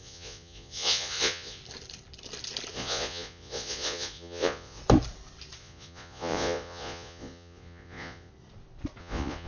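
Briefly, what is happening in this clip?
Plastic shrink-wrap crinkling and tearing in irregular bursts as sealed trading-card boxes are unwrapped, with a couple of dull knocks from the boxes being handled on the table.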